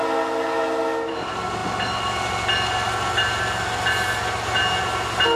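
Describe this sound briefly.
Leslie S5T five-chime air horn on a CSX freight locomotive sounding the grade-crossing pattern of long, long, short, long. The low rumble and clatter of the passing train fill the gaps between blasts.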